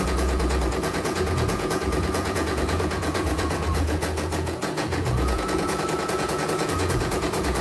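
CNY computerized embroidery machine stitching a design: a rapid, steady chatter of needle strokes over the hum and whine of its motors. The whine breaks off about four seconds in and comes back about a second later. It runs smoothly, with no fault heard.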